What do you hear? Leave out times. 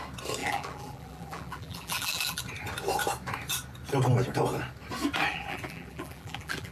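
Dishes and cutlery clinking and knocking as people eat at a table.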